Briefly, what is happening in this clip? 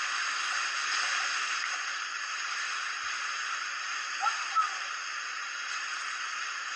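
Steady static-like hissing noise, with no clear tone or rhythm.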